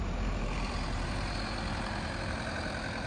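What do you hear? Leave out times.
Diesel engines of customised trucks running as the trucks drive slowly past one after another.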